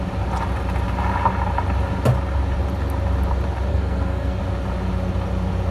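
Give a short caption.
Steady low mechanical hum, with a few sharp clicks or taps.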